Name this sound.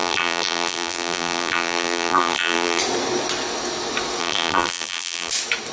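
frying oil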